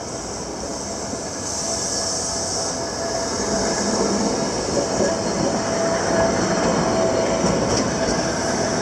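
Former Meitetsu streetcar running past close by on street track: wheels rolling on the rails, getting louder about one and a half seconds in, with a faint steady tone through the middle of the pass.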